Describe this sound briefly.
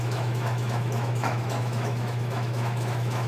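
A steady low machine hum runs throughout.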